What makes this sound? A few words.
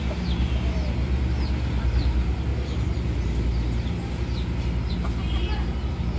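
rooster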